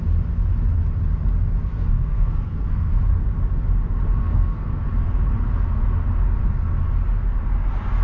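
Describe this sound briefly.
Car driving along a city street: a steady low rumble of road and engine noise.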